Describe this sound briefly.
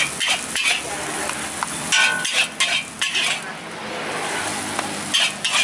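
Fried rice being stir-fried in a black steel wok: a metal spatula scraping and clanking against the pan in quick irregular runs of strokes over the sizzle of rice and vegetables.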